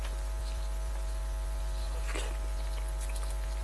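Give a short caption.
Steady low electrical mains hum with a buzz of evenly spaced overtones, loud and unchanging. Faint scattered clicks and smacks of eating cake with a spoon come through over it.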